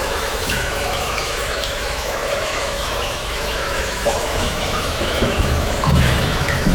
Montagnole, France - Walking in the mine
We are walking into the underground abandoned cement mine. In this old tunnel, there's water flowing and a large reverb.
June 2017